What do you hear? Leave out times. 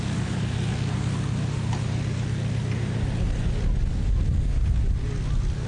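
Wind buffeting the microphone over a steady low mechanical hum.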